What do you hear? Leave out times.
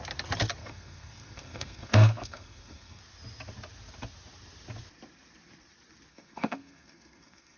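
Folding aluminium camp table being opened and its metal legs pulled out and locked: repeated clicks, clanks and rattles of metal tubing and latches.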